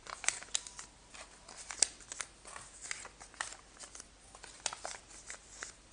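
Paper sticky notes being peeled up and gathered off a tabletop: an irregular run of faint, crisp crackles and rustles.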